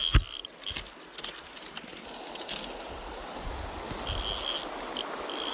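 Mountain stream water running steadily over rocks, with a sharp knock just after the start. A steady high insect buzz comes in over the water in the second half.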